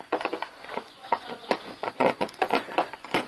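A run of irregular clicks and knocks from handling the scooter's seat as it is lifted to open the under-seat storage compartment.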